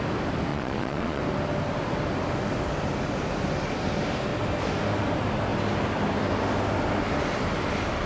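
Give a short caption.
Steady outdoor ambient noise of a shipyard and harbour: an even rush with faint steady hums underneath and no distinct events.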